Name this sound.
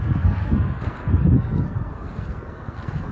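wind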